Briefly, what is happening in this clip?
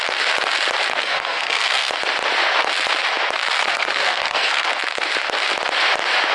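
Aerial fireworks display: a dense, continuous barrage of crackling pops from bursting shells and crackle stars, with no pause.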